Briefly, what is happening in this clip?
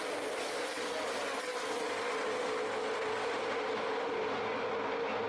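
Field of NASCAR Nationwide Series stock cars with V8 engines at racing speed, a loud continuous drone.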